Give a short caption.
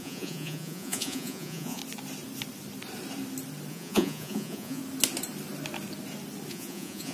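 A metal spoon clinks against a ceramic bowl while thick rabdi is spooned out. There are scattered light clinks.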